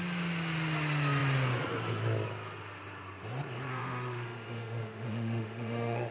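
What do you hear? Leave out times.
VW Golf Mk1 race car's 1.9 TDI four-cylinder turbodiesel driven hard uphill: the engine note climbs and drops again and again as it shifts through the gears.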